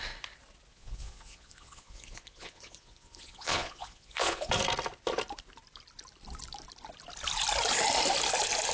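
Water pouring and splashing out of a cordless robotic pool cleaner as it is lifted from the pool, a steady rush that starts about seven and a half seconds in. Before it come a few scattered splashes and knocks.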